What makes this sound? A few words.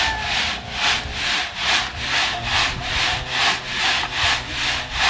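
sand sieve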